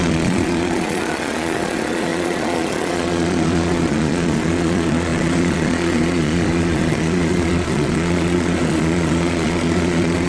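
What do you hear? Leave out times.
Quad ATV engine running steadily for the whole stretch, its low note weakening and returning a few times.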